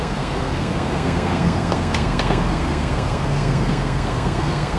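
Steady low background hum with a few faint clicks, about two seconds in, as a small stripboard panel is pressed onto the enclosure's pin headers.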